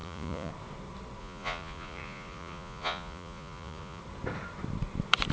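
Puppy nosing and chewing a rubber rope toy in a fabric dog bed: low rustling and handling noise with an occasional sharp click, then a quick run of louder knocks and clicks near the end.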